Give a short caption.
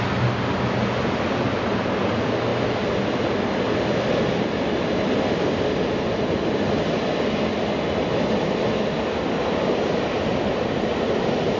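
Container freight train passing at speed behind a Class 66 diesel.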